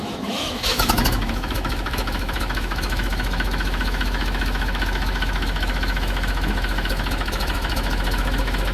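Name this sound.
diesel engine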